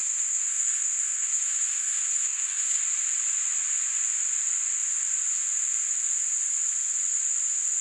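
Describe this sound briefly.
A summer forest insect chorus: a steady high-pitched chirring that never lets up.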